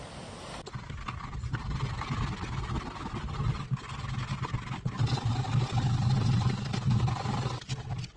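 Wooden edge slicker rubbed back and forth along the edge of a vegetable-tanned leather pouch, burnishing it: a low friction rubbing that swells and fades with each stroke, with a few short pauses.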